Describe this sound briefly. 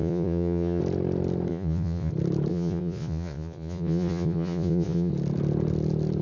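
Motorbike engine running while riding along a road, its pitch rising and falling as the throttle changes, with clattering and scraping rattles from the ride.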